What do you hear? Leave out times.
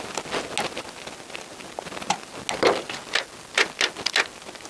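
Hand work fitting a flush-mounted wall switch and socket: scattered sharp clicks and taps of plastic parts and a screwdriver, with short bits of rustling.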